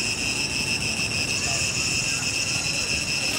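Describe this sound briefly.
Steady chorus of insects, crickets or cicadas, giving an unbroken high-pitched drone.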